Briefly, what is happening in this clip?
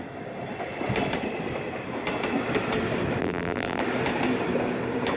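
JR West 103 series electric train passing close by at a level crossing.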